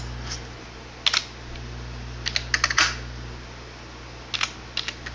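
Computer keyboard keystrokes: a few separate taps and short clusters of clicks, the loudest about three seconds in.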